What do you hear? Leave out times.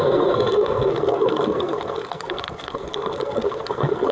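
Muffled underwater water noise picked up by a camera held below the surface.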